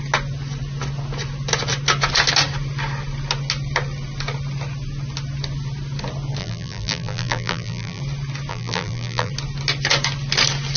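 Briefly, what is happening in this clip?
Scattered small clicks and taps of a Phillips screwdriver working screws out of a circuit breaker's plastic secondary mounting bracket, and of the bracket being handled. The clicks come in small clusters over a steady low hum.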